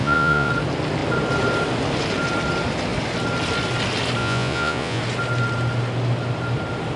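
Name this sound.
backup alarm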